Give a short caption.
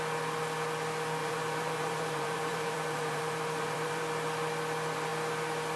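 Steady, low-level electrical hum with a few fixed tones, unchanging throughout.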